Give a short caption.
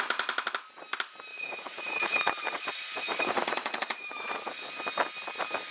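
Maktec MT583 handheld circular saw running and ripping along a rough live-edge board, its tone shifting as the cut goes. Later comes a long stretch of fast, uneven clicking and scraping.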